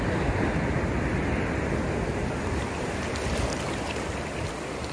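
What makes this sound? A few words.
surf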